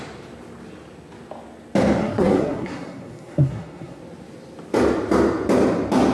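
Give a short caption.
Steinway grand piano struck in sparse, hard attacks that ring on and fade away.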